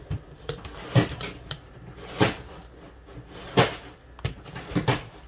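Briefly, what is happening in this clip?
Small plastic doll-accessory pieces clicking and tapping as they are handled and fitted together on a tabletop.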